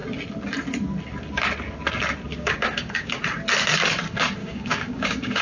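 Plastic packaging crinkling and clicking as a small jerkbait lure is pulled out of its plastic sleeve by hand: short, irregular crackles, with a louder stretch of crackling about three and a half seconds in.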